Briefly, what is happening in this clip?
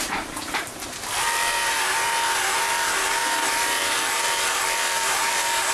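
Small electric pet trimmer running with a steady buzz.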